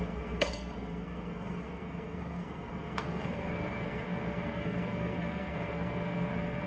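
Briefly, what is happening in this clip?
Ward 2A capstan lathe running steadily with a gear hum, with a few sharp metallic clicks and clinks from its levers and tooling.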